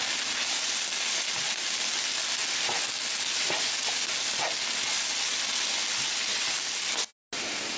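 Diced potatoes, broccoli leaves, ham and scrambled egg sizzling steadily in a nonstick frying pan, with scattered light scrapes and taps of a slotted spatula stirring them. The sound drops out for a split second near the end.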